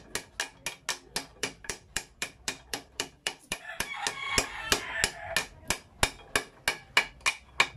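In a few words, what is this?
hammer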